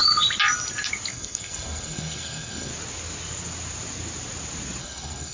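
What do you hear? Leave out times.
Outdoor ambience with a steady high hiss and three short bursts of bird calls.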